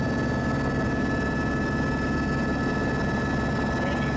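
Helicopter in steady flight, heard from on board: a constant loud drone of rotor and engine with a fast, even rotor beat and a few steady high whining tones over it.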